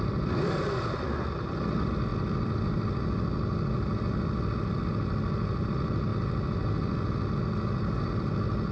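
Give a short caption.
Sportbike engines idling on a race start grid, the on-board Aprilia's engine close to the microphone.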